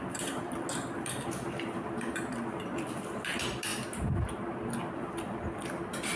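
Fork and spoon clinking and scraping on a ceramic plate of noodles and fried chicken, in light irregular clicks, with a few louder clinks about three and a half seconds in and a low thump just after.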